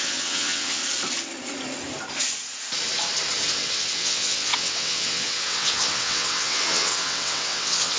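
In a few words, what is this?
shower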